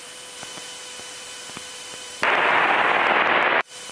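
Aircraft radio and intercom feed: a steady faint hiss with a thin hum and a few light clicks, then about two and a half seconds in a loud burst of radio static that lasts about a second and a half and cuts off abruptly.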